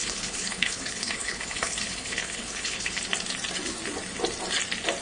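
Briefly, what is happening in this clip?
Browned onion and spice masala frying in mustard oil in a steel kadhai, sizzling steadily with light crackles.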